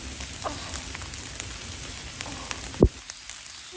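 Light rain pattering on forest leaves, with scattered drops ticking. About three seconds in comes a single loud thump, and then the sound cuts out to dead silence.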